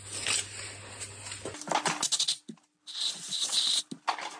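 Light clicks and scrapes from handling the cut-open plastic case of a Citroën XM ABS relay as its cover is lifted off, with a quick cluster of sharp clicks about two seconds in.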